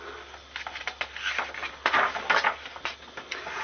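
A paper page of a hardcover picture book being turned by hand: a few soft rustles and brushes of paper.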